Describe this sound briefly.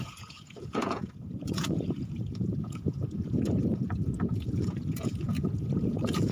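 Water sloshing and gurgling against a small fishing boat, with a low rumbling noise that swells and fades and many sharp knocks and clicks scattered throughout.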